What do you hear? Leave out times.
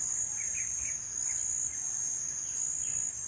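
Steady high-pitched insect chorus of crickets.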